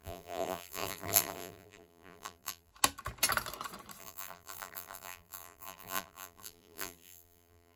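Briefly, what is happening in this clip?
Small clicks and light scraping of a T8 Torx screwdriver undoing the small screws that hold the fan in an Apple AirPort Extreme router.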